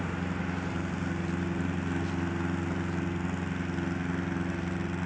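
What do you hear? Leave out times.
Engine of a small remote-controlled tracked crawler running steadily under load as it tows a modular home section.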